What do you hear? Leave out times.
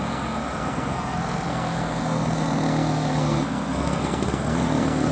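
Diesel engines of heavily loaded Mitsubishi Fuso Canter sand dump trucks labouring up a steep climb, a continuous heavy drone of engine and traffic.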